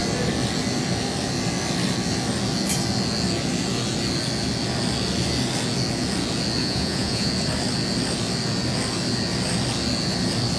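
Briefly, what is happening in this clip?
Corded electric dog-grooming clipper running steadily while it shaves through a dog's thick white coat. It makes a continuous hum with a thin high whine over it.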